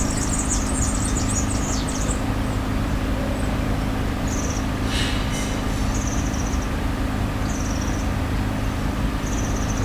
Allée Marcel Mailly, Aix-les-Bains, France - Serin cini
Au bord de la piste cyclable près du Sierroz un serin cini solitaire, bruits de travaux, quelques passants.
France métropolitaine, France, July 2022